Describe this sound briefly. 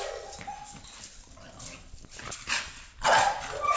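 Young female American Bully pocket barking repeatedly while straining on a leash during protection-dog training. The barks come in three runs, with quieter pauses between them.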